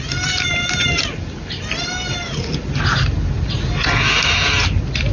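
An animal calling twice, faint and high-pitched, the second call rising and falling. A rustling noise follows for about a second, some three and a half seconds in.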